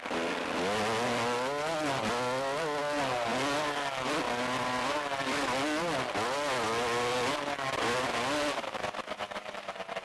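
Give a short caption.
Dirt bike engine heard close up from a camera on the bike, revving up and falling back again and again as the rider works the throttle around the track.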